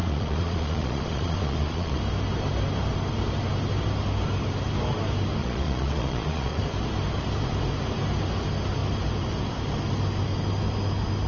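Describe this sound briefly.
Steady drone of an ATR 72-600's two Pratt & Whitney PW127 turboprop engines and propellers, heard inside the cockpit together with airflow noise on the descent.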